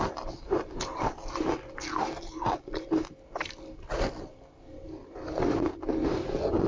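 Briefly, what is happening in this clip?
Ice chunks coated in pink powder being bitten and crunched between the teeth close to the microphone.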